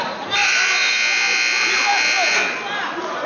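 Electric scoreboard buzzer sounding one steady, loud blast for about two seconds, starting about half a second in, amid shouting spectators.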